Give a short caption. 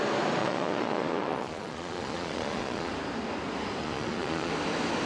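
Street ambience: a steady rush of traffic noise.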